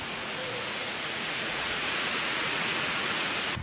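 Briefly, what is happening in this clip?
Steady hiss of microphone noise with no distinct events, slowly growing louder.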